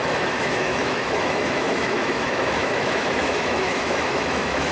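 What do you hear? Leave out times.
Freight train of tank cars, covered hoppers and gondolas rolling steadily past: continuous noise of steel wheels on rail.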